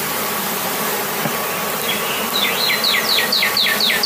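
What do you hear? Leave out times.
Honeybees humming faintly around an open hive.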